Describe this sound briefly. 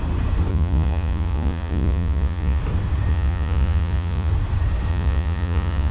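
Running sound of a JNR 113 series electric commuter train, heard from behind the driver's cab: a steady loud rumble of wheels on rail.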